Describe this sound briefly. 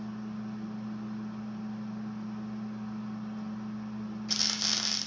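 MIG welding with a Miller Millermatic 211.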